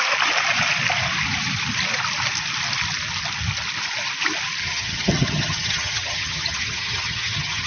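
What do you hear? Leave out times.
Shallow stream water flowing and rippling steadily over flat rock.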